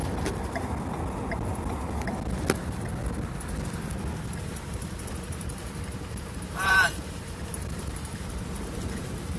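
Steady low rumble of a vehicle driving on the road, heard from inside the cab. A faint click comes near three seconds in, and a short voice sound about seven seconds in.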